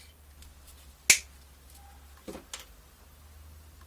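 Side cutters working at a spot-welded nickel tab on a Ni-Cd battery cell to pry it off. There is one sharp metallic snap about a second in, then two softer clicks about a second later.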